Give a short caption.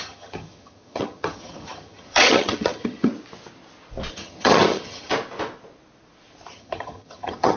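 Handling noise from opening a Panini Immaculate Collegiate card tin and taking out the card box inside: scattered scrapes, clunks and rustles.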